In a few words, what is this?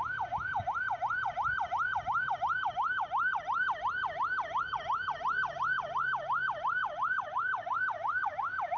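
siren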